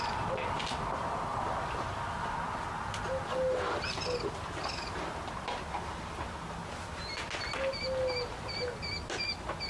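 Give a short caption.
Birds calling.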